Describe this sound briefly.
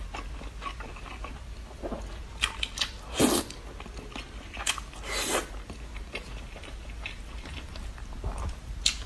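A person eating close to the microphone: biting into and chewing a sauce-glazed chicken drumstick, with irregular louder bites now and then over a faint steady low hum.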